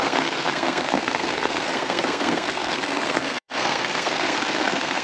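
Dense, steady patter of falling water, like rain on a surface. It breaks off for an instant about three and a half seconds in and resumes.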